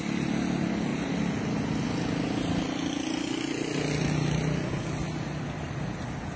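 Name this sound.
vehicle engine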